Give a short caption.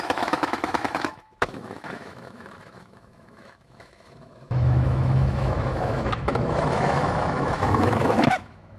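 Skateboard wheels rolling over concrete and pavement in several separate runs, broken by sharp pops and clacks of the board as tricks are popped and landed.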